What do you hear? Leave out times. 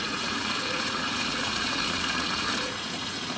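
Aquarium running: a steady fizzing hiss of water and air bubbles from the filter or aeration, over a low electric hum from the pump. The hiss gets louder and softer a few times.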